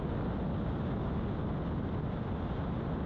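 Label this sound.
wind noise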